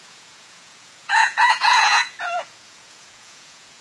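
Red junglefowl rooster crowing once, a short crow of about a second and a half broken into four quick parts, the last one lower and clipped short.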